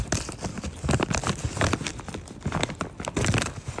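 Irregular clicks and knocks close to the microphone, several a second.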